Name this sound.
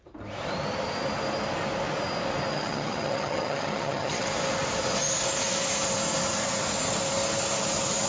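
vacuum cleaner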